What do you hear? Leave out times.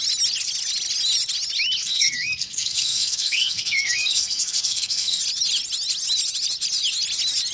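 Bird-lure recording of a noisy flock of many kinds of small wild birds chirping and twittering together in a dense, unbroken chorus.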